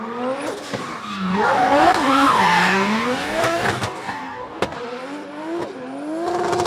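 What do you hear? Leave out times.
Drift car at full slide: the engine revs up and down over and over.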